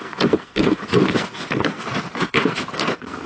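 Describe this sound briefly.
Split firewood knocking and clattering as the pieces are handled and loaded, with many sharp knocks in quick succession.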